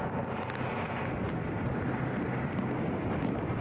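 Wind buffeting the microphone of a moving open vehicle, a steady rush of noise with a low, steady hum from the vehicle running along the road.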